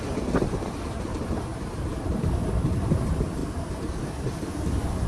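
Strong wind buffeting the microphone: an uneven low rumble that rises and falls in gusts.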